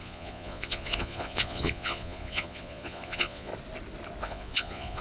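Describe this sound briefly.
A person eating, chewing and crunching food, with many short, sharp crunches at an irregular pace.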